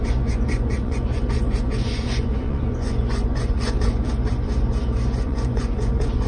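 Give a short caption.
Fine paintbrush dabbing and stroking acrylic paint onto a wooden panel: faint, repeated light scratchy strokes over a steady low hum.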